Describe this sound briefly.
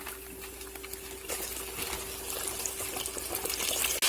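Battered chicken wings deep-frying: hot oil crackling and popping around the wings.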